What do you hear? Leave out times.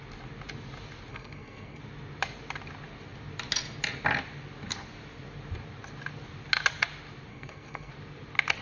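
Hard plastic parts of a remote-control toy shark and its remote being handled: scattered clicks, taps and small rattles, a few in quick clusters.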